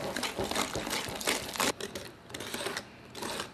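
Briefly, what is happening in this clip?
Wire whisk beating sugar into thick melted-chocolate batter in a bowl.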